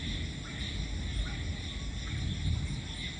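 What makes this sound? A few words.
insects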